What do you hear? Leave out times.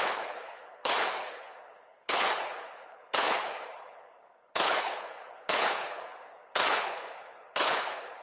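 Beretta 92FS 9mm pistol firing twenty shots, emptying a 20-round extended magazine.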